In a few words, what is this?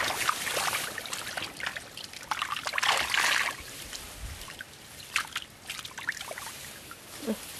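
water splashing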